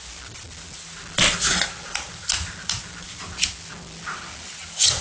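Paper instruction booklet being opened and its pages flipped by hand: about six sharp paper snaps and flicks, the first the loudest, then a soft paper rustle near the end.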